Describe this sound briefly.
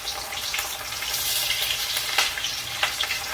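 Kipes (bulgur and ground-beef kibbeh) frying in very hot oil in a small pan, giving a steady sizzle with many small crackles.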